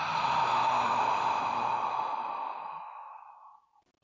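A man's long, slow exhale through the mouth, a breathy sigh that fades out gradually over nearly four seconds. It is the controlled release of breath in a breathing exercise.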